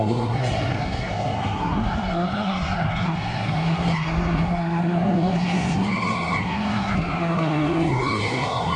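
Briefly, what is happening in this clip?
Turbocharged Mazda Miata's engine revving up and down hard through a tandem drift, with tyres squealing and skidding on concrete.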